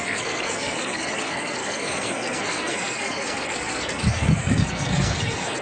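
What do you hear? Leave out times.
Very heavy rain pouring onto clay tile roofs, a steady dense hiss of water.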